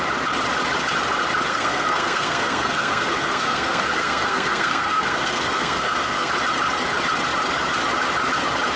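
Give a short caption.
Diesel freight locomotives running: a loud, steady engine drone with a high whine throughout.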